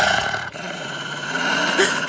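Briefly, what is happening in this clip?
A large wolf-like dog growling and snarling.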